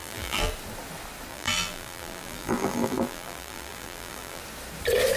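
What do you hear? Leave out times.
Porcelain and glassware being handled on a table.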